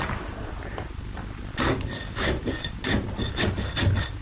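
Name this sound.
metal rod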